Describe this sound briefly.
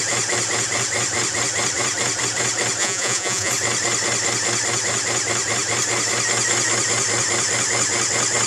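3.9 cm³ LEGO pneumatic engine running at speed: a fast, even clatter of its pistons and valves with a steady hiss of compressed air.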